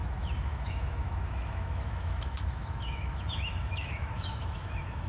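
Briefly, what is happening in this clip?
Birds chirping in short, repeated calls over a steady low rumble.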